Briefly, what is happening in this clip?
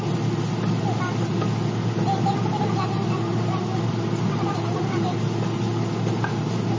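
Ginger strips frying in oil in a nonstick wok, stirred and pushed around with a wooden spatula, over a steady low mechanical hum.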